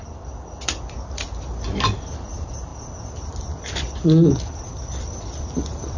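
Eating crab legs: scattered sharp clicks and taps of shell and utensils, with a short voiced hum about four seconds in. A faint steady high cricket trill runs underneath.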